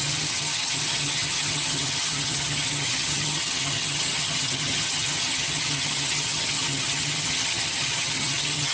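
Seekh kebabs sizzling quietly and steadily in oil in a frying pan over a medium gas flame.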